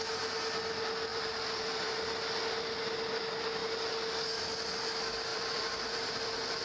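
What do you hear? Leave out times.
Heavy machinery running steadily, with a constant mid-pitched hum over a hiss: a wheel loader pushing cement to the screw unloader's intake, and the unloader itself working, in a bulk carrier's steel cargo hold.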